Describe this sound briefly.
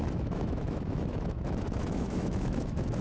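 Wind buffeting the camera microphone: a steady, loud, rumbling rush of noise.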